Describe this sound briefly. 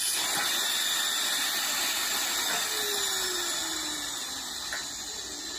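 Handheld electric angle grinder grinding on a steel pipe: a loud, steady, hissing grind.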